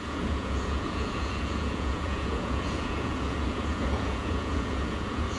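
Steady low rumble of background noise, with a few faint light clinks.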